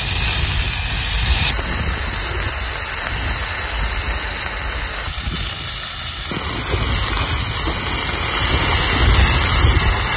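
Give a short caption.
Food sizzling in a pan over a Jetboil MicroMo gas stove.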